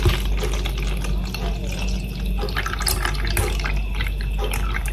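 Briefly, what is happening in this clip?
Liquid jelly mixture pouring in a thin stream from a plastic measuring jug into a plastic tub: a faint, steady trickle with a few small drips.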